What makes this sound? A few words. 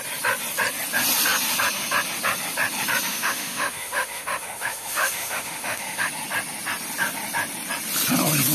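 dog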